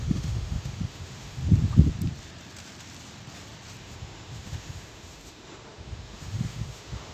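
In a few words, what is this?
crumbling ash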